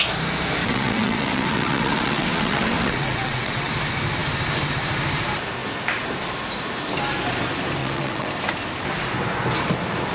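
Steady rumble of street traffic, with a few light knocks and clicks on top and the sharpest one about nine and a half seconds in.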